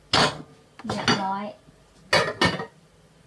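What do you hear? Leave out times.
Metal pots, pans and utensils being handled in a kitchen: a series of sharp clanks and clinks, some ringing briefly.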